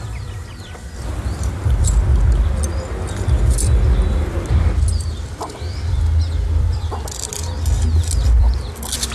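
Hens clucking around, with scattered sharp clicks and scraping from small fish being scaled and cut on an upright floor blade (boti). A low rumble comes and goes underneath.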